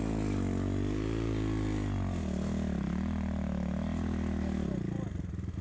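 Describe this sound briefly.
Enduro motorcycle engine running under throttle while riding through snow, the revs rising and falling again and again.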